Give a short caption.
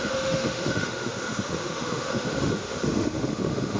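Bench polishing motor running steadily, spinning a small grinding bit in its spindle as a fossil giant-clam shell donut pendant is ground at its inner rim.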